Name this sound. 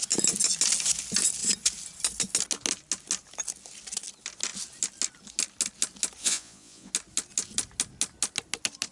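bamboo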